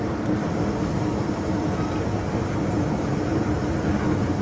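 Hong Kong MTR M-Train heard from inside the carriage while running: steady wheel-on-rail rumble with a low steady hum, and a light click near the end.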